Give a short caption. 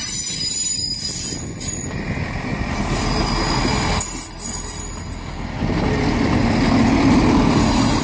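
Class 158 diesel multiple unit approaching and passing close by.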